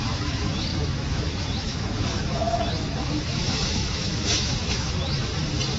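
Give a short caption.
Outdoor forest ambience.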